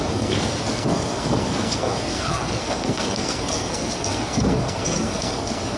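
Low room noise with a few scattered knocks and thumps, a sharp one about a second in and the loudest about four and a half seconds in.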